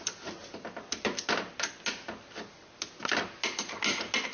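Small socket ratchet clicking in short irregular runs while tightening the bolts on an automatic transmission valve body, a little louder in the second half.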